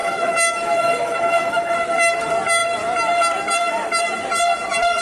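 A horn sounding one long, unbroken, steady note over street noise, with sharp irregular clanks or strikes scattered through it.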